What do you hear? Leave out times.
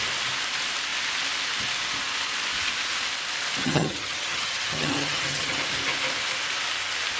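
Sliced onions sizzling steadily in a frying pan while eggplant pieces are dropped in by hand, with a few brief thuds as pieces land in the pan.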